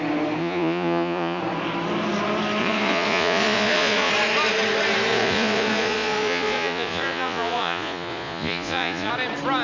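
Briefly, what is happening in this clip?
A pack of late-model stock cars running their V8 engines at a steady caution pace, the drone slowly rising and falling in pitch as the cars go round.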